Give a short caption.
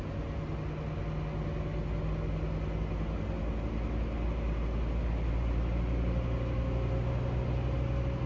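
Scania K310UB bus's DC9 five-cylinder diesel running under way, heard inside the passenger cabin over road and tyre noise. The engine note climbs slowly.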